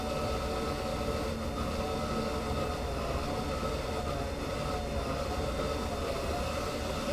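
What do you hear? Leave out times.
Drive motors of a remote-operated camera platform running steadily as it rolls, with a whine whose pitch wavers gently, over a low rumble.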